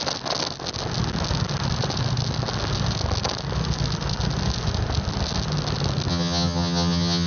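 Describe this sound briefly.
Motorcycle riding in traffic: a steady low engine hum under heavy wind rushing over the microphone, with a few sharp gusts of buffeting.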